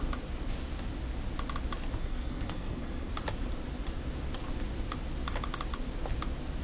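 Scattered, irregular clicks of computer keyboard keys and mouse buttons, a dozen or so, over a steady low hum.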